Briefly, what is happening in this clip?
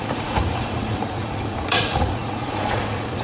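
A spatula stirring a chicken and vegetable mixture in a metal pot.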